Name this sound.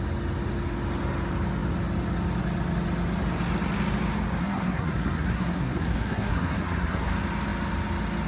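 truck engine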